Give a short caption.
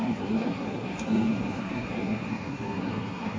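International flatbed tow truck's engine running steadily with an even hum.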